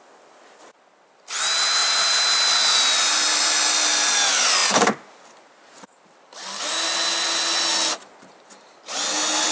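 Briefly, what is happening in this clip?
Cordless drill running in four separate bursts, driving screws through OSB panels into wooden battens. Each run winds down in pitch as the trigger is released, and the last ends with a short, louder rising whine.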